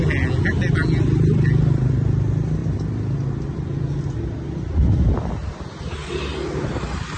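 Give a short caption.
City street traffic: motorbike engines passing close by over a steady background of traffic noise.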